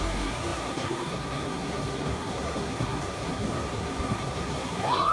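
Ocean surf washing and breaking steadily. Near the end a child's high voice cries out, rising and falling in pitch.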